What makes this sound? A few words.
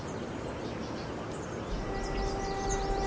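birdsong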